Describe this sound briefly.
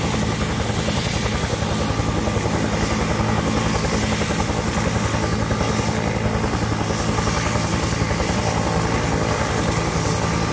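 UH-60 Black Hawk and UH-1 Huey military helicopters running on the ground before take-off, rotors turning with a steady rapid chop, with a high turbine whine that slowly rises in pitch.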